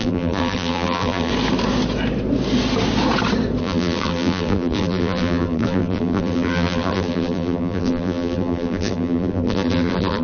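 Scattered clicks, scrapes and rustles of plastic takeout containers and cheap plastic forks being handled while eating, over a steady low hum.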